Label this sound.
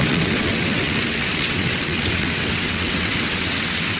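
thunderstorm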